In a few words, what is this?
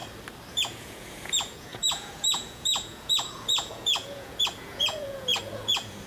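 squirrel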